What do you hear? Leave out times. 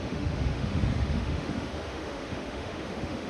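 Ocean surf rushing steadily.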